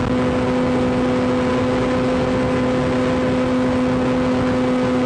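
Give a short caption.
Electric motor and propeller of a Maxi Swift flying wing, heard from on board, running at a steady high whine.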